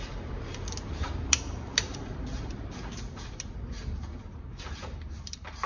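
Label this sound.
ratchet wrench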